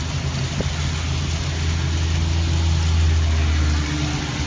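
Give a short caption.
Steady hiss of rain and wet road heard from inside the enclosed shell of an Organic Transit ELF velomobile while riding.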